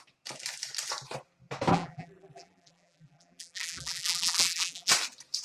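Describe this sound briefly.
A sealed trading-card box being cut open and unpacked by hand: a knife working the seal, plastic wrap tearing and crinkling, and cardboard and packs being handled.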